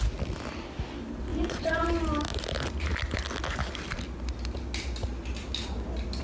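Handling noise from a phone being moved and set down: rustling, scattered clicks and knocks, the sharpest about three seconds in. A brief voice sound about one and a half seconds in.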